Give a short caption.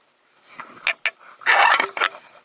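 Handling noise on a body-worn action camera: clusters of knocks, clicks and rubbing scrapes.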